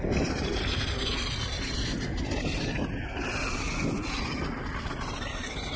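Wind rushing over an action camera's microphone, with the steady rumble of an electric mountain bike's tyres rolling over a dirt trail.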